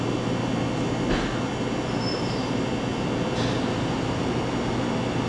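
Steady noise of running kitchen machinery. Two faint taps come through it, about one and three and a half seconds in, as eggs are cracked and separated by hand.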